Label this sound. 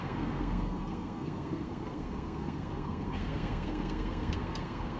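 traffic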